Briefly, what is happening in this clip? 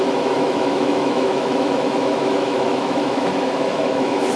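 Airbrush hissing as it sprays paint onto a plastic model, broken by several brief pauses, over a steady machine hum.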